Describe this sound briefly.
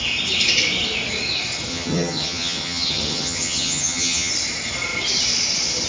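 Songbirds chirping over a steady background hiss, heard from a backyard bird-feeder video playing on a television.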